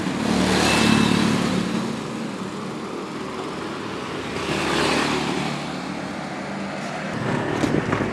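Road traffic: motor vehicles passing by, with two louder passes about one second and four and a half seconds in.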